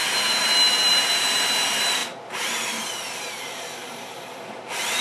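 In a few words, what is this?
drill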